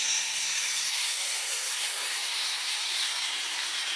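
A 4.5-inch angle grinder's abrasive wheel grinding a burr off steel angle iron, with a gritty hiss. Its motor whine holds steady, then falls slowly in pitch from about a second in as the wheel spins down.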